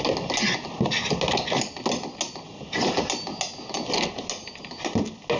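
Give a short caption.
Small dog growling in irregular rough bursts as it bites and tugs at a push broom, with knocks and scrapes from the broom head on the doormat and floor.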